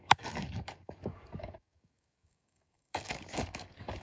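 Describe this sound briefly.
Plastic shrink-wrap being torn and peeled off a DVD case, crinkling in irregular stretches broken by two short silent gaps.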